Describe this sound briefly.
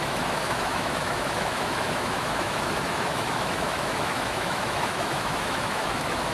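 Small creek running: a steady rush of water.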